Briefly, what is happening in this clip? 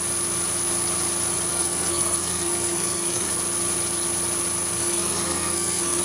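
Several metallic clicks and knocks as a tool holder is handled and fitted on a Chinese mini lathe.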